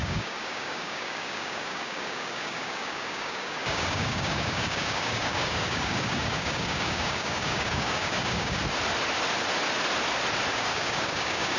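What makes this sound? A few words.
waterfall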